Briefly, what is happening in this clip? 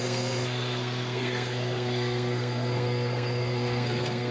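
Bissell vacuum running steadily through its crevice tool, with a steady motor hum and high whine, while gritty debris crackles and rattles up the hose.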